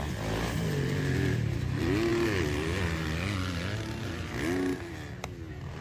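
Motocross dirt-bike engines racing on the track, the throttle opening and closing so the pitch rises and falls over and over through the jumps and turns. Loudest about one and a half seconds in and again just before four and a half seconds in.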